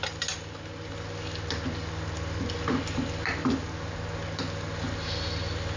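A cooking ladle and spatula knocking and scraping against a non-stick pan as chicken feet are stirred in sauce: a few scattered light clicks and knocks. A steady low hum runs underneath.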